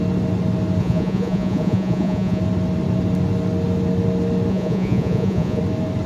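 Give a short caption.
Cabin sound of an Embraer E-175 jet taxiing, its two GE CF34 turbofans running at low taxi power: a steady hum with several held tones.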